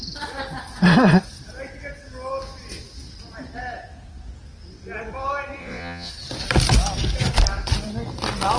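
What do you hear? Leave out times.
Voices talking on and off.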